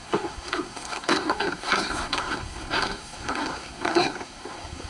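Winding handles on a Lucas portable sawmill's end-frame posts being cranked: irregular metallic clicks and clanks from the winch gearing, some with a short ring.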